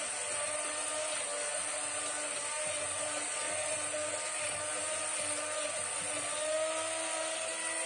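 Electric hand (immersion) blender running steadily with its blade in a pot of boiled raw-mango pulp, giving a continuous motor whine as it purées the mixture.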